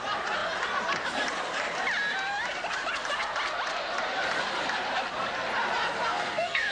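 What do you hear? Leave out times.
Many people laughing hard and without stopping, a studio audience and people on stage together, as a continuous din of voices.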